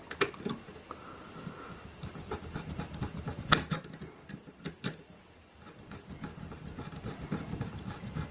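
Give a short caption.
Small screwdriver working a deep screw in a sheet-aluminium avionics case.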